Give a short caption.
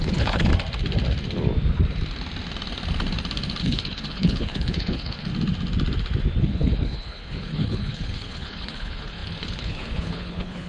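Wind buffeting an action camera's microphone outdoors on the water, an uneven low rumble that comes and goes in gusts, with faint high chirping sounds over it.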